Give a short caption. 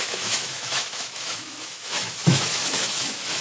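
Plastic sheeting crinkling and crackling irregularly as it is moved and handled, with a few louder crackles among softer rustling.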